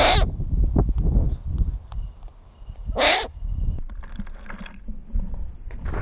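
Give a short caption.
Eurasian eagle-owl moving and flapping close to the microphone.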